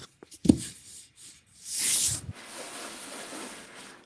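A hand rubbing over surfaces: a short, loud swish about two seconds in, then a softer, steady rustle of fingers sliding over a crinkled paper lampshade.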